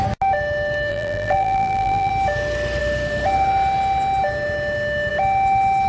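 Railway level-crossing warning alarm sounding a two-tone hi-lo signal, switching pitch about once a second over a low rumble of traffic, which warns that a train is at the crossing. It drops out for an instant just under half a second in.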